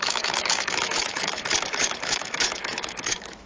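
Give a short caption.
Antique Bradbury hand-crank fiddle-base sewing machine: scattered clicks.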